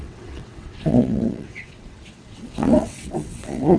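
25-day-old puppies making short vocal sounds as they play, in brief bursts: one about a second in and a few close together near the end.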